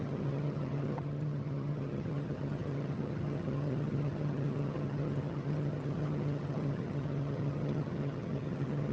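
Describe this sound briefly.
Steady low drone of a passing Great Lakes bulk freighter's engines, mixed with wind noise on the microphone.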